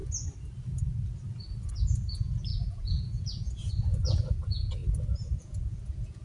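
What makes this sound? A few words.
fish splash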